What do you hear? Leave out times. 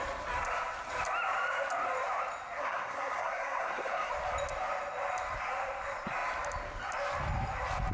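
A pack of basset griffon vendéen hounds baying and yelping together on the hunt.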